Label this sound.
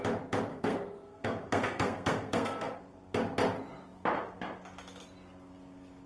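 screwdriver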